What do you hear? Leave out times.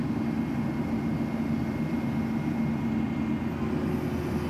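1996 John Deere 892 ELC excavator's diesel engine running steadily.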